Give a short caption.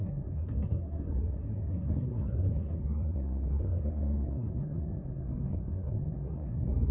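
Interior sound of a Solaris Urbino 12 III city bus under way: the engine and drivetrain rumble, with the pitch rising and falling as it accelerates and changes gear.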